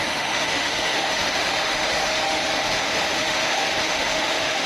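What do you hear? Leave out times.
Band sawmill blade cutting lengthwise through dry mahogany.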